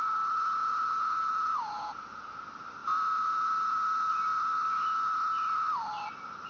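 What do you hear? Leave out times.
Male periodical cicada (Brood II) singing its mating call to attract a female.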